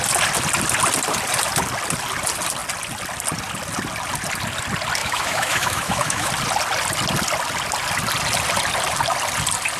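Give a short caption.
Several fish hooked on one line thrashing at the river's surface: continuous splashing and sloshing of water, with many small slaps.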